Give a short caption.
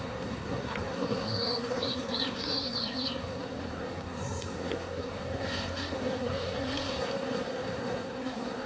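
Honey bees from a package colony buzzing in and around their cardboard shipping box, a steady hum.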